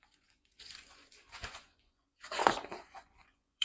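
Paper rustling as a picture book's page is handled and turned: two short bursts, about a second in and again around three seconds, with a brief third one near the end.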